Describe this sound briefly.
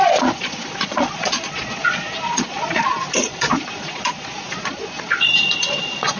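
Metal tongs clicking and scraping against a metal wok as pork hocks are turned in their cooking liquid: scattered light clicks.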